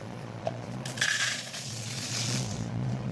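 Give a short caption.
Dry beans and rice pouring from one plastic cup into another, a rushing rattle in repeated pours broken by short pauses, with a few sharp clicks of grains or cups.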